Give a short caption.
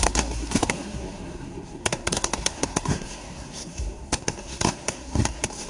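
Aerial fireworks display.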